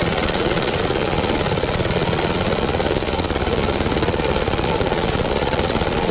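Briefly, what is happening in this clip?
Light helicopter running on the ground with its rotor turning: a loud, steady engine and rotor noise with a fast low pulsing.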